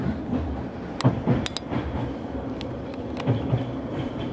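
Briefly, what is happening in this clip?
Train running along the track, heard from on board.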